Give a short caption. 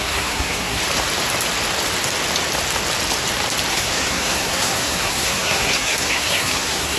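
Heavy rain falling steadily, an even dense hiss.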